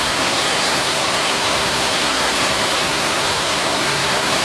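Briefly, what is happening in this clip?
A steady, even hiss with nothing else in it, the constant background noise of the room and recording between spoken sentences.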